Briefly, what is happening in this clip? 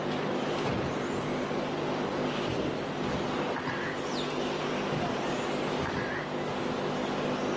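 Electric RC off-road race cars running around an indoor track: a steady mix of motor whine and tyre noise over a low hum, with several short knocks along the way.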